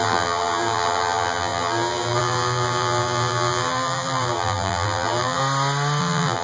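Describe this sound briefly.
Echo CS-500VL two-stroke chainsaw with a 20-inch bar running at full throttle while cutting through a large slab of red oak.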